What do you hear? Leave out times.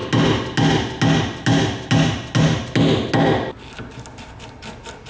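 A wooden tool handle being worked off a rusty steel rod clamped in a vise.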